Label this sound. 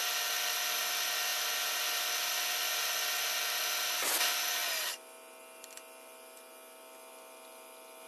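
milling machine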